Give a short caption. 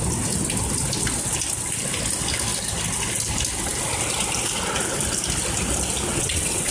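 Heavy rain pouring down in a steady hiss, with many sharp ticks of drops striking close by and water running over the flooded street.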